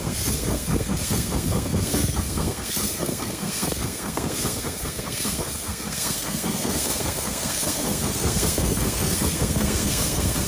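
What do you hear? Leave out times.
LSWR T3 class 563, a Victorian 4-4-0 steam locomotive, working under steam: a steady rhythm of exhaust beats from the chimney over a rush of steam and rail noise, heard from on the locomotive itself.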